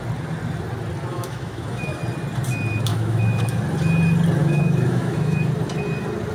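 A vehicle's engine running with a low rumble that swells in the middle, while its reversing alarm beeps about seven times at an even pace, starting about one and a half seconds in. A few sharp metal clicks of a spatula on the griddle.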